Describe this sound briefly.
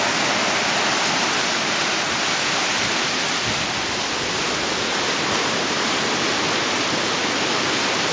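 Fast, silt-laden river rushing below a footbridge: a steady, loud, unbroken wash of water noise.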